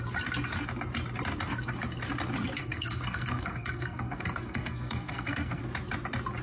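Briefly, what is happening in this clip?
Drip coffee maker heating and brewing: a dense, irregular run of small crackling pops and clicks over a steady low hum.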